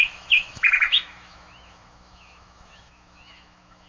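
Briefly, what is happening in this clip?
A mountain stream rushing over rocks.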